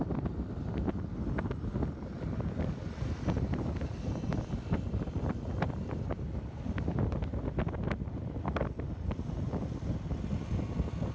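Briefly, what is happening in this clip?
Riding on a small motorcycle: heavy wind buffeting on the microphone over the running engine and road noise, with frequent irregular pops from the wind.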